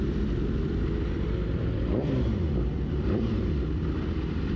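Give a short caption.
BMW S1000RR and M1000RR inline-four engines running through Akrapovič exhausts while riding, revving up and down with the pitch rising and falling again and again.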